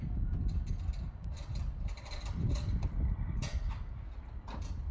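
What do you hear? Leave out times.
Wind buffeting the phone's microphone in an uneven low rumble, with scattered knocks and clatter throughout.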